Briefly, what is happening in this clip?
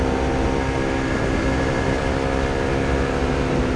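Motorcycle engine under way at steady road speed.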